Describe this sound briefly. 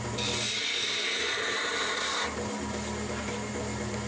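Wood lathe running with a steady hum while a turning tool cuts the spinning green arbutus goblet stem with a scraping hiss.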